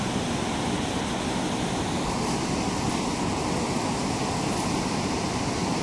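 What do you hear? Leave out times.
River rapids rushing steadily.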